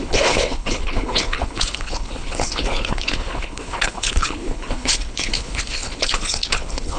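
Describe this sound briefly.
Close-miked mouth sounds of a person biting and chewing soft crab-leg seafood, with many small wet clicks following one another.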